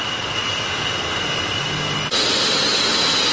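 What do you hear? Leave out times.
Jet engines of Su-30 fighters and Su-24 bombers running at high power during takeoff runs, in several short clips that cut abruptly from one to the next.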